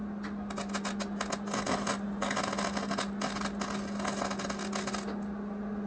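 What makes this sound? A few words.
welder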